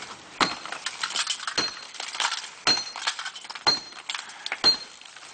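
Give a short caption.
A hand tool striking and breaking through a concrete block wall.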